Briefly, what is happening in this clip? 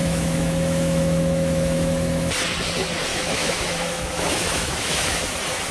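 Yamaha SX190 jet boat running at a steady speed: an even engine hum over the rush of wind and water.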